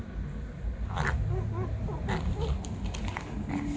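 A cat eating dry kibble from a plastic plate: scattered sharp crunching clicks from chewing, over a steady low rumble. A short wavering vocal sound runs from about a second in to the middle.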